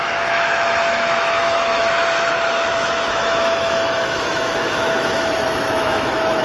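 Jet engines of a twin-engine airliner on final approach with its landing gear down, a steady roar with a thin, even whine over it.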